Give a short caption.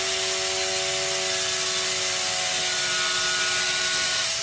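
Electric angle grinder running with a steady high whine and hiss, cutting into a black plastic motorcycle headlight visor. Its pitch sags a little under the load of the cut for most of the time.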